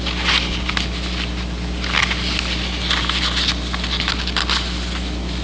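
Scattered soft rustles and light clicks of paper pages being handled at a lectern microphone, over a steady low electrical hum.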